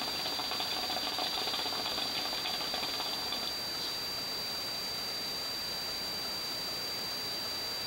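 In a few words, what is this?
hookah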